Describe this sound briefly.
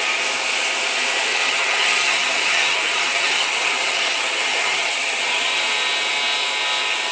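Steady, even hiss of background noise with a faint low hum that comes and goes; no distinct events.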